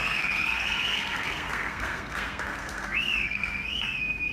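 Audience applauding at the end of a folk dance, the clapping fading after a couple of seconds, with shrill whistling from the crowd: one wavering whistle at the start, then whistles that rise and fall from about three seconds in.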